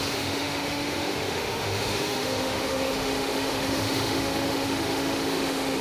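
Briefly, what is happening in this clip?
Small motor of a model-scale tractor and its wheat thresher running steadily, with a whine that wavers slightly in pitch over a hiss.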